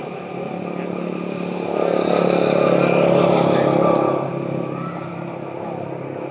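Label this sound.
vehicle engine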